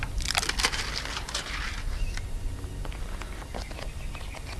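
Clear plastic backing film rustling and crackling as it is peeled off a strip of Flex Tape, for about a second and a half, then scattered light ticks and taps as the tape is pressed down by hand onto a plastic mower trailing shield.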